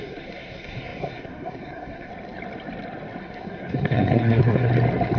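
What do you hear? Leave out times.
Scuba diver breathing through a regulator underwater.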